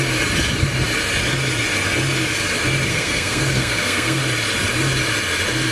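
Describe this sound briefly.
Saddle-tank steam locomotive standing with steam hissing steadily from low down by its cylinders.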